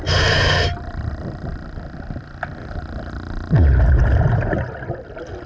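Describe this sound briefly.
Diver breathing through a diving regulator underwater.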